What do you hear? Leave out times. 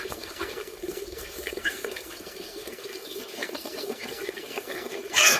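Farmyard poultry calling.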